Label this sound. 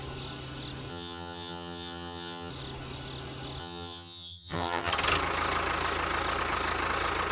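toy tractor motor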